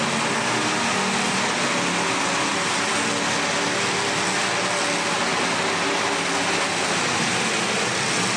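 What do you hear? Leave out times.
Demolition derby cars' engines, several at once, running and revving up and down continuously.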